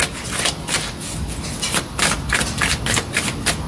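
A tarot deck being shuffled by hand, heard as a faint, quick run of soft clicks and slaps as the cards fall against each other.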